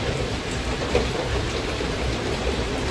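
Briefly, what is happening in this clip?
Steady rain pattering outdoors, an even hiss with a low rumble beneath it and a few faint ticks of drops.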